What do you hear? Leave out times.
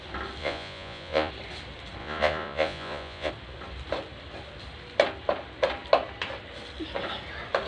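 A spatula stirring and scraping urad dal, chana dal, tomato and dried red chillies frying in a pan, with irregular knocks against the pan over a steady sizzle. The dals are being fried until they turn dark.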